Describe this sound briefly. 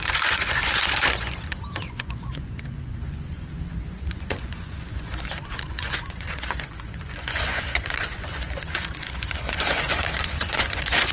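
Dry palm fronds crackling and rustling as they are handled, pulled and torn, in irregular bursts.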